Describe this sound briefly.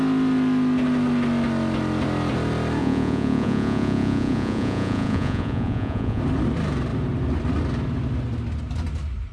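Drag car's engine running loud and close from inside the cockpit.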